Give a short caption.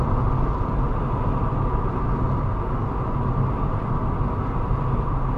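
A car being driven at city speed, heard from inside the cabin: a steady low rumble of engine and tyre noise.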